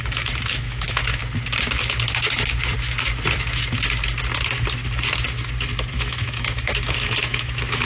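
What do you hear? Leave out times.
Mylar foil balloon crinkling and crackling in dense, irregular little clicks as a hand presses down on it to push the air out, over a steady low hum.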